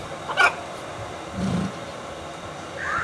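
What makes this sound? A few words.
horse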